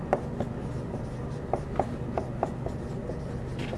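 Marker pen on a whiteboard writing letters: faint short squeaks and taps, one stroke after another.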